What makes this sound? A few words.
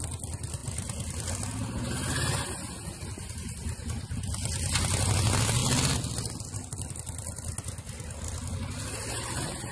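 motorcycle engine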